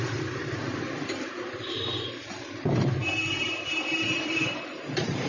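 Top-loading washing machine with a newly replaced gearbox, switched on and running with a low steady hum. A sudden clunk comes about two and a half seconds in, and two sharp clicks near the end.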